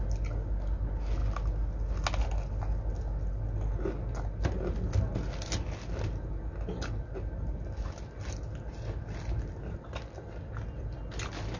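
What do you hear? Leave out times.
Crispy KFC fried chicken being torn apart and eaten close to the microphone: irregular crunches of the breading and chewing.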